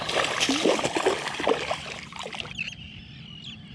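Small striped bass splashing in shallow water at the surface as it is landed and handled, with a few sharp splashes in the first two seconds. Then quieter, with faint bird calls.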